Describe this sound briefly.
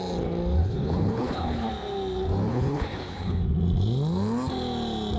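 1955 Mercedes-Benz 300SL Gullwing's fuel-injected straight-six being revved through its exhaust.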